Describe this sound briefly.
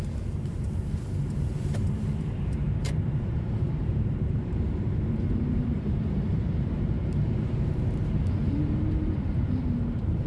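Steady low rumble of a moving car heard from inside its cabin.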